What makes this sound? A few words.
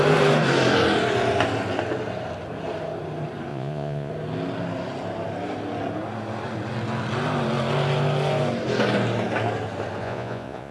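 race car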